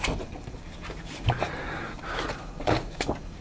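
Paper and plastic packaging being handled: light rustling with a few soft knocks, the sharpest one about two and a half seconds in.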